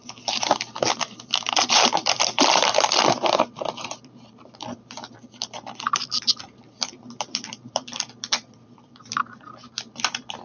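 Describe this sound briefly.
Paper trading card pack wrapper being torn open and crinkled in the hands.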